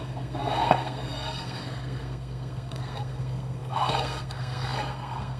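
A few short scrapes of a spatula against a cake on a plate: one at the start, one about half a second in, and two in the second half, over a steady low hum.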